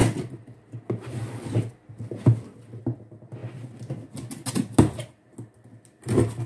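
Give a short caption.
Cardboard shipping box being opened by hand.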